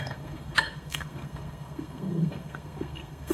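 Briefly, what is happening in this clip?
A person chewing a mouthful of chilli cheese fries close to the microphone.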